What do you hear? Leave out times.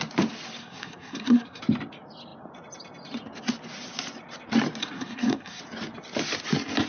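Cardboard mailing box being handled and opened by hand: scraping, rustling and tearing of cardboard and packing tape, with scattered taps and knocks.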